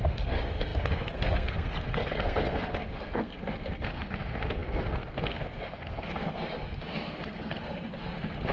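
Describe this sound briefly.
Mountain bike descending a steep, rocky trail: tyres rumbling over rock and dirt, with frequent sharp knocks and rattles from the bike.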